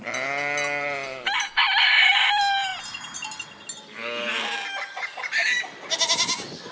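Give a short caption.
A quick succession of different farm animal calls.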